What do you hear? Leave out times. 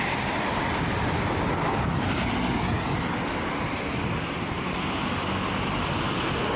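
Road traffic passing on a bridge roadway.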